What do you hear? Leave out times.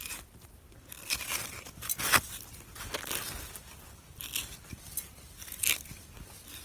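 Scotch-eye hand auger boring a tap hole into a birch trunk: irregular crunching and crackling of wood fibres as the bit is turned, with many short sharp cracks.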